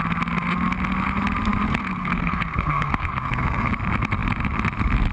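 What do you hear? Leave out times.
Racing kart's two-stroke engine heard onboard, running hard with its pitch rising and falling as it accelerates and lifts for corners.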